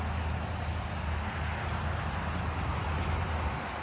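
Steady low rumble with an even hiss over it: outdoor vehicle noise.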